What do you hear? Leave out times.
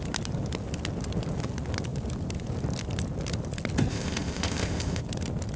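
Fire crackling: a steady low rumble with sharp pops and snaps scattered irregularly through it.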